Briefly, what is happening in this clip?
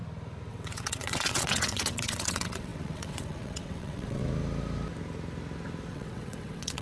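Car tyre rolling over a hollow plastic toy crocodile.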